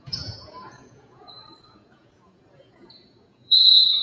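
A referee's whistle blown once, a loud shrill blast starting just before the end. Earlier, a single thud with a sharp squeak and a few faint short squeaks, like ball and shoes on the hardwood gym floor.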